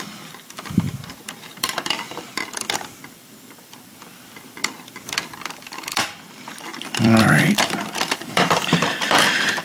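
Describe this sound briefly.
Plastic parts of a large Ultimate Bumblebee transforming figure clicking and snapping as they are folded and pegged into car mode: irregular sharp clicks.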